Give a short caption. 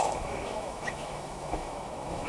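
A few short, sharp clicks and knocks over a low hiss.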